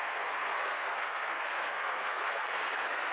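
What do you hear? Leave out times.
Small sea waves washing against a rocky shore: a steady hiss of moving water with a few faint ticks of splashing.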